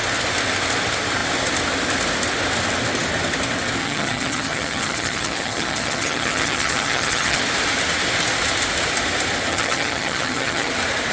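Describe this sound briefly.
Lionel O-27 Alco diesel model train running on three-rail tubular track.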